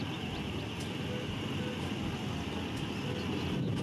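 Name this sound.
road roller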